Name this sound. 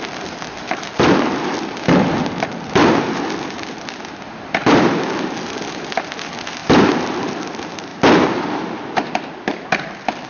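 fireworks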